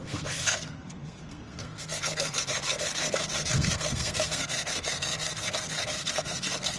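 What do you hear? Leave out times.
Fast back-and-forth hand scraping and sanding on the top face of a Morris Minor's engine block, cleaning off old head-gasket residue and carbon.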